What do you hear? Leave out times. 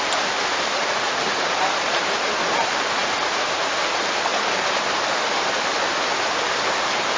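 Small waterfall in a rocky stream, water pouring steadily through a narrow sandstone channel with an even rushing.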